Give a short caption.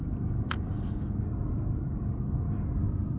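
Wind buffeting the microphone on a kayak at sea: a steady low rumble.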